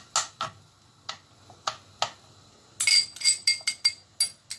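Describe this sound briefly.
A metal spoon clicking and clinking against a non-stick frying pan as grated onion is stirred in oil.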